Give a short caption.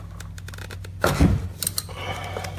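Metal hand tools clicking and knocking as a socket extension and ratchet are worked down a spark plug well.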